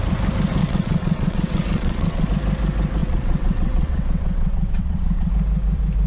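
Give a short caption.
Pickup truck engine running steadily under a heavy load of crushed gravel.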